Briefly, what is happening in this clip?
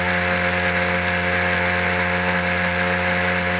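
1997 Sea-Doo SPX jet ski's two-stroke twin engine running hard while towing a tube, with the hiss of spray from the wake.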